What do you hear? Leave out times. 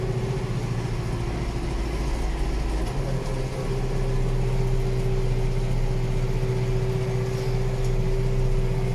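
Zetor Proxima GP 110 tractor's four-cylinder diesel engine running steadily under load, heard from the cab, pulling a Pronar trailer on a climb.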